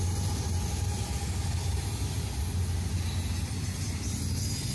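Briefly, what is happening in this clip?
A BNSF diesel freight locomotive approaches and passes.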